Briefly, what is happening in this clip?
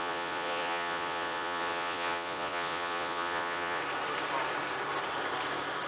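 Single-deck bus engine running steadily while the bus drives, heard from the rear of the cabin near the engine, with a constant low hum under road and cabin noise.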